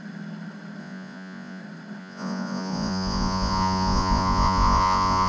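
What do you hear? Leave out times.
Small milling machine running with a steady hum.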